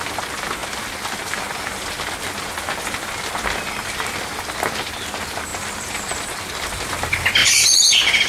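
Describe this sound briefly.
Steady rain falling on a garden pond, with faint short bird chirps now and then.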